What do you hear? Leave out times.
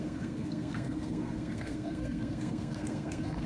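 Samsung DW80K5050 Stormwash dishwasher running quietly with the door closed: water spraying and splashing inside over a steady low hum.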